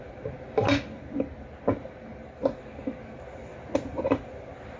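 Scattered light clicks and taps of a water pump and its small parts being handled and pressed into the engine case of a Beta four-stroke dirt bike, with the sharpest click about a second in.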